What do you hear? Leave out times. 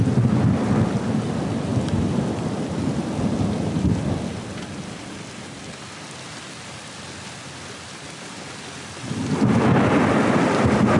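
Thunder rumbling in long rolls.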